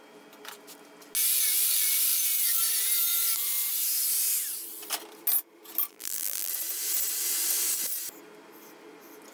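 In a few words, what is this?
grinder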